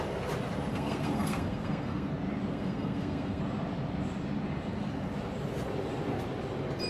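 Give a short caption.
1975 KONE inclined traction elevator car running along its incline: a steady rumble with occasional clicks and knocks.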